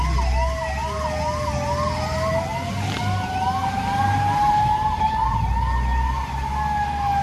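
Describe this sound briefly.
Kerala fire engine sirens in traffic.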